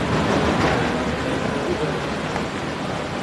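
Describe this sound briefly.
Department store ambience: a steady wash of noise with faint, indistinct voices in the background.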